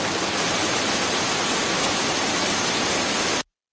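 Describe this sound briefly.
Steady hiss from a police helicopter's onboard audio feed.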